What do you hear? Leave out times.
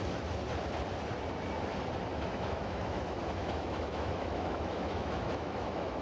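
Chicago 'L' heavy-rail train running on the steel elevated structure: a loud, steady rumble with wheel clatter on the rails.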